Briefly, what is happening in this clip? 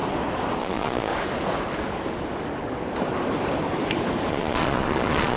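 Ocean surf washing steadily onto the beach, with wind on the microphone.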